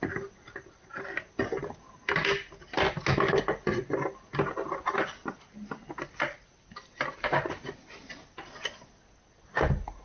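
Plastic housing of an electric chainsaw being handled and pressed together: irregular light clicks and taps of plastic parts. Near the end come a few heavier, low knocks.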